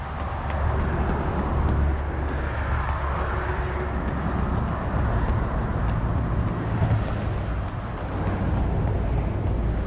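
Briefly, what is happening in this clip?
Road traffic: vehicles passing on the road alongside, one after another, over a steady low rumble.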